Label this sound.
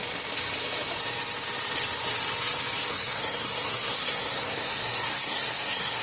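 clay mixer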